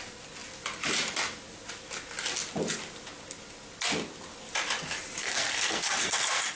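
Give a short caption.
Rustling and light clicking of a small paper candy box and its wrapping being handled and opened.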